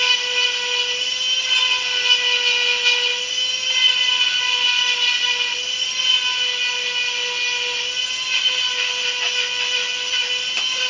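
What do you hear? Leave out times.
A few scattered sharp clicks and knocks.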